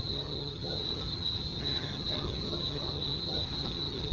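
Crickets chirping in a steady, finely pulsing high trill, over a low rumble.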